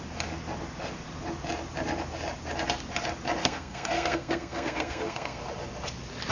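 A marking pin scraping along the edge of a fiberglass body panel to scribe a cut line, in many short scratchy, squeaking strokes over a low steady hum.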